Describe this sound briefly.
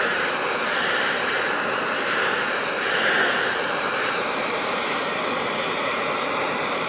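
Handheld gas torch burning with a steady hissing roar, its flame played on an aluminum wheel rim to preheat the metal before TIG welding.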